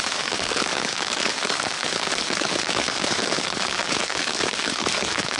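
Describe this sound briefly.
Steady rain: a dense, even hiss of many small drops striking surfaces.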